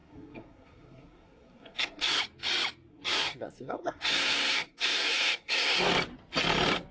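Worx WU175 20 V cordless drill driver driving a screw into a wooden plank in short trigger pulses: about nine quick bursts of the motor, the later ones longer, stopping suddenly after the last.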